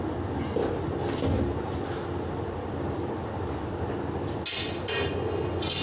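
Plastic lid being fitted and pressed down onto a plastic jar to close it: a couple of light knocks, then four sharp plastic clacks in the last two seconds or so, the last one longer and scraping.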